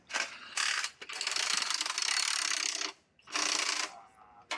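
Impact wrench running in bursts on a race motorcycle's wheel axle during a pit-stop wheel change: a couple of short bursts, one long burst of nearly two seconds from about a second in, then a shorter one near four seconds.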